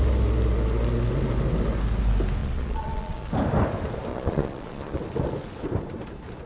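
Heavy rain falling and pattering on surfaces, with a car engine's low rumble underneath that fades out about three seconds in, leaving the rain.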